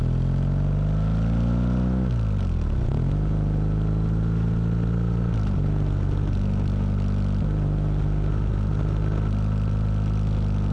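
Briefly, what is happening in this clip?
A motorcycle engine heard close up on the moving bike, revs rising and falling as it rides through a run of bends.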